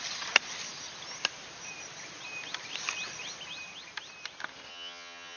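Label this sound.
insects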